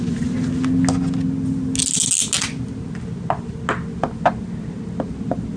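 A hand rubs across a whiteboard with a brief hissing wipe about one and a half seconds in. From about three seconds in, a dry-erase marker writes on the board in a string of short, sharp strokes.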